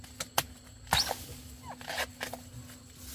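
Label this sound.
chopping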